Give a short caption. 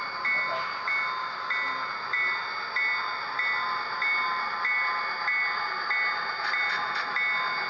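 Train cars rolling past, wheels clacking over rail joints in a steady rhythm.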